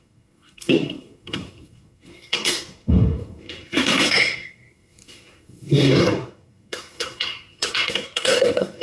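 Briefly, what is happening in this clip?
Tableware handled on a table: a plate and glass bowl set down and a metal spoon working soft strawberry ice cream, heard as scattered knocks, clinks and scrapes, with paper rustling and quiet gaps between.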